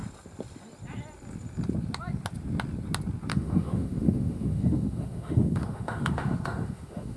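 Distant voices over outdoor background rumble, with a few sharp clicks scattered through the middle.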